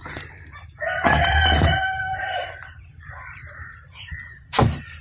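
A rooster crows once, a pitched call of about a second and a half. About four and a half seconds in, a large kitchen knife chops through a tomato and strikes the wooden board with a sharp knock.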